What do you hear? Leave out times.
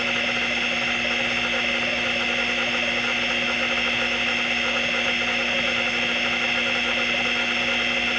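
Seagate ST-212 MFM hard drive running open, its platter spinning with a steady whine while the stepper-driven heads seek back and forth in a continuous busy mechanical buzz. The drive is damaged beyond storing data but still spins and seeks.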